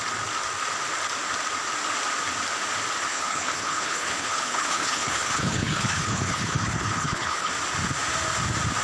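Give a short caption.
Heavy typhoon rain falling steadily as an even, dense hiss.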